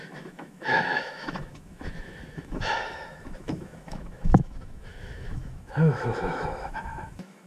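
A person breathing hard in heavy, breathy exhalations, winded after a long, steep portage. There is a single sharp knock about four seconds in.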